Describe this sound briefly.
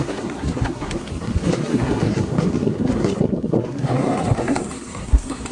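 Mountain bike riding down a rocky trail: wind rushing over the camera microphone, with the tyres crunching over rock and the bike rattling and knocking over the bumps.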